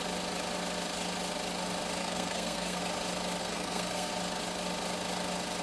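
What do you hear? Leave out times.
Snowmobile's two-stroke engine running at a steady speed, its level and pitch unchanging.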